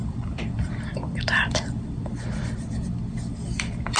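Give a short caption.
Fingers rubbing and handling a powder highlighter compact, with soft scratchy rubbing throughout.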